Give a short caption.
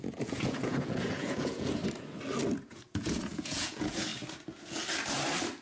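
A cardboard shipping case is handled and pulled up off a stack of shrink-wrapped card boxes: cardboard scraping, rustling and knocking.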